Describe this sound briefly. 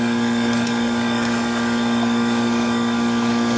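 Steady electrical hum with one strong low tone.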